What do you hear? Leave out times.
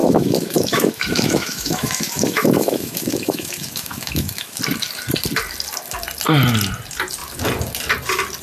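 Water running and splashing, as at a tap or basin during kitchen washing, with a few brief voice sounds.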